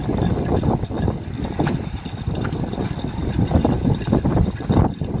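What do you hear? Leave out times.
Water running from a vending machine's filling nozzle into a 19-litre plastic jug, a steady stream filling the bottle.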